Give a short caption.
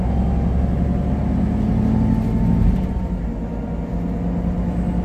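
Solaris Urbino 18 III articulated bus's DAF PR228 diesel engine and Voith automatic gearbox, heard from inside the passenger cabin.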